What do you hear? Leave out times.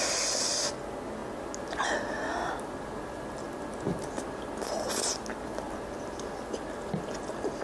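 Close-miked chewing of sauce-glazed charcoal-grilled chicken skewers.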